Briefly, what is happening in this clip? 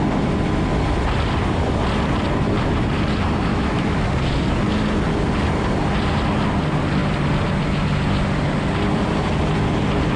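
Jet boat's 250 hp outboard jet motor running at speed, a steady engine note under a loud rush of wind and water spray.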